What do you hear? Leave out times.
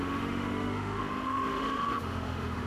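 BMW R1200GS flat-twin motorcycle engine running under way, its pitch rising and falling as the rider opens and closes the throttle through the bends.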